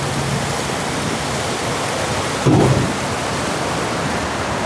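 Steady rushing of river water, with one dull knock about two and a half seconds in as a hot glass jar is set down on an aluminium pot lid.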